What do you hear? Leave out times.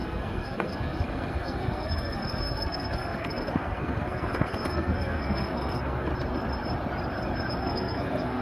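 Ride-on 1/8-scale miniature railway train running along its track, heard from aboard one of its passenger cars.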